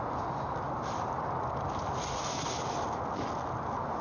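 Hands rummaging through loose potting compost on a plastic tarp, with a louder crinkle of a plastic carrier bag for about a second in the middle as a potato goes into it.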